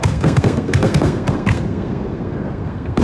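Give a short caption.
Aerial fireworks going off: a long, irregular run of sharp bangs and cracks from bursting shells.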